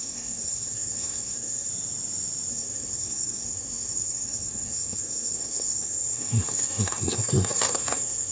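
Steady, high-pitched insect drone that carries on without a break.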